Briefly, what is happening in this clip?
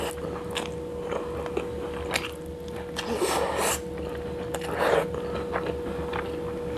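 Close-miked chewing and mouth sounds of someone eating biryani rice, paneer and potato by hand: many short wet smacks and clicks, with a steady hum underneath.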